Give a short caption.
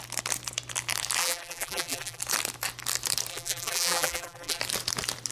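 Foil trading-card pack wrapper crinkling and tearing as it is handled and opened, a dense run of crackles.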